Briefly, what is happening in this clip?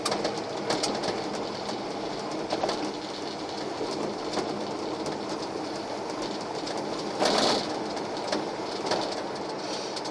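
Cab noise of a 1988 GMC/Chevrolet one-ton pickup with a small-block V8 under way: a steady engine and road drone. A few sharp knocks and rattles come from the loose cab fittings and the stiff ride over bumps.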